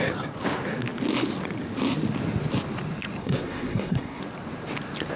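Crunchy stick snack bitten and chewed close to a microphone: irregular crisp crunches and cracks, the loudest a little over a second in.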